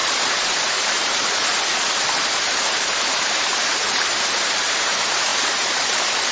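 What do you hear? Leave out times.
Wide, low waterfall rushing over a rock ledge into a river: a steady, even rush of water, bright and hissy with little deep rumble.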